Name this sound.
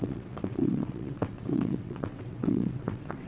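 cat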